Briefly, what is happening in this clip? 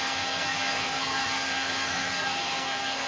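Hand-held hair dryer running steadily on damp hair, a continuous blowing rush with a faint motor whine. It grows slightly quieter and louder again a few times as it is moved around the head.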